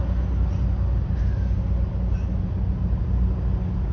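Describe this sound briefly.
Heavy truck's diesel engine idling: a steady, even low rumble.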